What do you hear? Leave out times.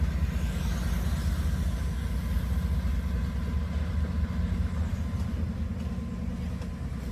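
Two diesel-electric freight locomotives pass with their engines running.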